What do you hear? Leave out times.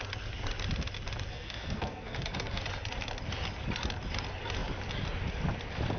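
Wind buffeting the microphone: a loud, continuous low rumble.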